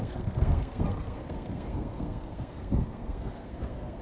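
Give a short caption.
Riding noise of a mountain bike rolling along a paved path, picked up by a handlebar-mounted camera: a steady low rumble of tyres and wind on the microphone.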